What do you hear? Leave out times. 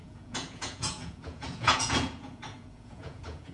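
Dishes and cutlery knocking and clinking as a dishwasher is loaded, with the dishwasher's rack sliding in and out; irregular sharp clatters.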